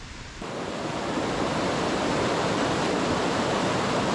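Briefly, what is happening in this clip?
Glacial mountain river rushing over rocks in white-water rapids, a steady loud rush of water.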